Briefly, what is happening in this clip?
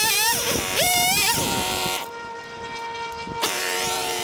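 Gas two-stroke chainsaw revving up and down as it cuts into small trees and brush.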